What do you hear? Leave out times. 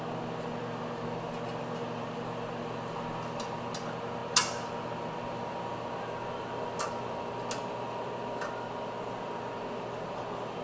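A steady electrical hum made of several pitched layers, broken by a few sharp clicks.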